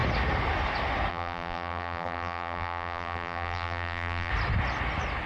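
Rumble of a JR Hokkaido 789-series limited express train fading away after it passes through the station. A small bird chirps over it, short high falling notes about twice a second.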